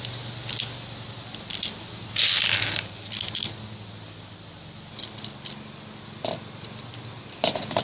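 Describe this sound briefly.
Irregular plastic clicks and short rattles, some sharp and loud, from handling an airsoft M1911A1 pistol, its magazine and plastic BBs.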